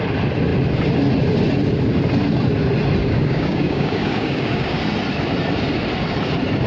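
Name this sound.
train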